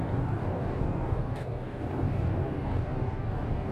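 Steady, deep rush of cabin noise inside a Boeing 777 airliner at cruise: engine and airflow noise filling the economy cabin. One faint click about one and a half seconds in.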